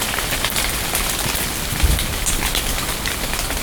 Soundscapes > Nature
250901 06h58 Gergueil Marronnier rue de la fontaine - H2n 150
Subject : Recording the morning church bells in Gergueil from under a big chestnut tree. Date YMD : 2025 September 01 Around 06h58 Location : Gergueil 21410 Bourgogne-Franche-Comté Côte-d'Or France. Hardware : Zoom H2n in MS 150 degree mode. Weather : Slight rain. Processing : Trimmed and normalised in Audacity. Notes : You can hear a bus park near the town hall and leave its engine on. It had more patience than I did. (I was standing in an akward position holding the H2n.)
21410, ambience, bell, bells, Church, Cote-dor, country-side, field-recording, France, Gergueil, H2N, rain, ring, rural, under-tree, Zoom, Zoom-H2N